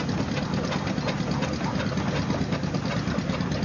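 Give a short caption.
A small steam tractor running as it drives slowly past, a steady low hum under fast, even clattering ticks.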